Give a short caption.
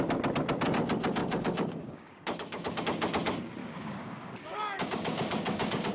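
M2 .50-calibre heavy machine gun firing about six long bursts of rapid, evenly paced shots.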